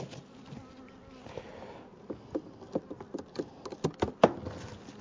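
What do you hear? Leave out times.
Honeybees buzzing around a hive while its strap is unfastened, with a run of light clicks and knocks from handling the strap.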